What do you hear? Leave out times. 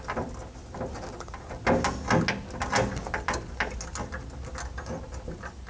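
Small clicks and knocks of a plastic nut and the air regulator and three-way valve assembly being worked loose by hand.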